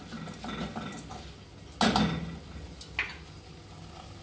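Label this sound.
stirring pot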